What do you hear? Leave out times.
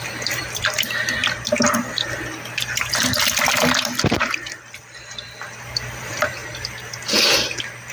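Water splashing in a tub crowded with live ayu (sweetfish) as a hand reaches in among the wriggling fish and lifts one out; irregular splashes, a few much louder than the rest.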